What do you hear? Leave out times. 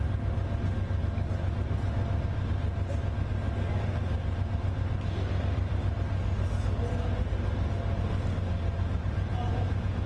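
Stopped Amtrak passenger train's diesel locomotive idling: a steady low drone with a faint, even whine above it.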